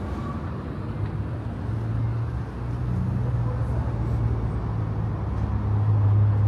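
Street traffic with a motor vehicle's engine running close by; its low hum swells from about one and a half seconds in and is loudest near the end.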